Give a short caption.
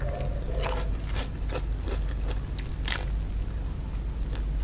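Close-miked chewing and crunching of crispy fried chicken hawawshi, with sharp crisp bites scattered through the chewing.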